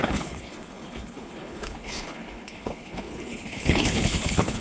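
A mountain bike passes close by on a dry, dusty dirt trail about four seconds in, its tyres rolling and scrabbling over loose soil. A shorter burst of knocks and rustling comes at the very start.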